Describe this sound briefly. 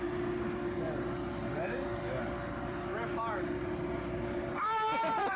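People's voices and laughter over a steady machine hum and background noise.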